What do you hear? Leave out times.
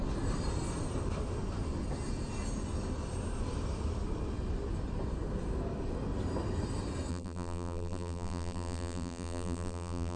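Freight cars rolling past close by: a steady, loud rumble of steel wheels on the rails.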